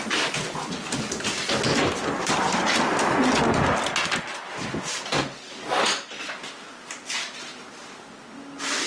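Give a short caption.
Long-haired domestic cats meowing.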